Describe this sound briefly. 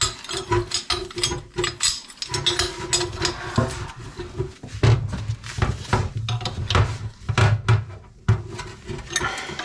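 Irregular metallic clinks, knocks and scrapes of tools working on a faucet mixer and its hose fitting to take them apart. The fittings are corroded fast and won't come loose.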